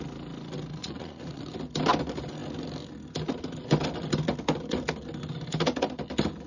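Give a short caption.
Two Beyblade X spinning tops, Hasbro's Helm Knight 3-80 Needle and Dagger Dran, battling in a clear plastic stadium. Their spinning on the plastic floor makes a steady whirring hum, with many sharp clacks as they hit each other and the stadium wall.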